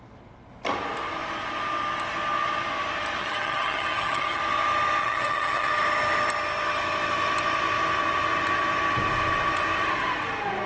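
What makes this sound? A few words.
drill press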